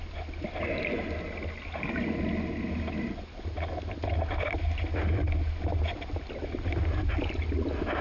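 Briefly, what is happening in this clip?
Underwater sound picked up by a diver's camera.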